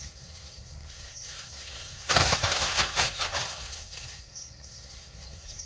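Insects trilling steadily in the background, with faint repeating chirps. About two seconds in, a louder noisy burst with several crackles lasts for over a second.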